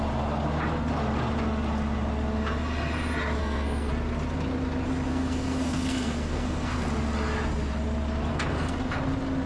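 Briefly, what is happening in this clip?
Caterpillar 320 GC excavator's four-cylinder diesel engine running steadily under load while it swings and dumps soil.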